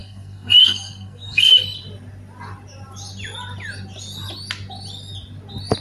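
Young francolin (teetar) chicks calling: three loud, sharp chirps about a second apart at the start, then softer, scattered chirps. They call repeatedly because they have been taken away from their parents.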